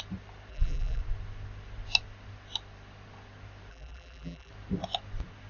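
Computer mouse button clicks, scattered single clicks and a quick pair near the end, with a low thump and rumble about half a second in.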